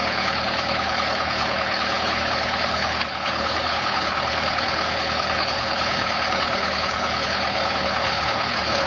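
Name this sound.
backhoe engine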